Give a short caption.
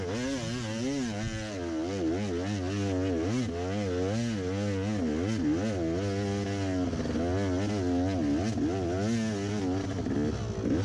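Enduro dirt bike engine running under constantly changing throttle.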